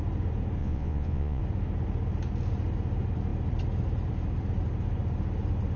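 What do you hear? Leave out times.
Steady low rumble of an idling truck engine heard inside the cab, with a few faint clicks from food being handled.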